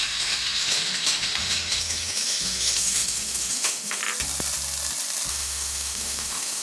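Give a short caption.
Annatto (atsuete) seeds sizzling in hot cooking oil in a wok, stirred and scraped with a metal spatula.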